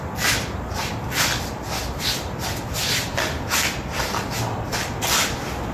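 Sneakers scuffing and shuffling on tiled pavement as a person dances, a run of short, hissy scrapes about two or three a second, uneven in strength.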